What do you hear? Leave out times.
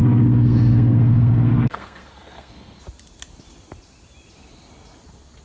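An engine running steadily at idle.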